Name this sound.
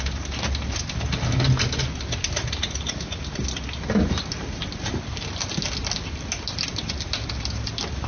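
ferret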